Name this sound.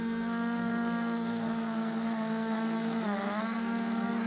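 drone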